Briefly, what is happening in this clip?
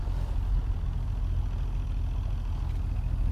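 Outboard motor running steadily as it pushes a fishing boat across the water, a low even hum with water rushing along the hull.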